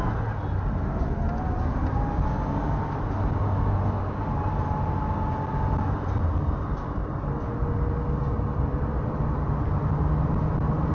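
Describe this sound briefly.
Car engine and tyre noise heard from inside the cabin while driving in traffic.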